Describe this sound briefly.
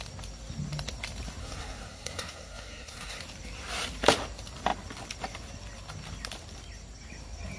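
Green leaves being handled and rustled in a woven basket.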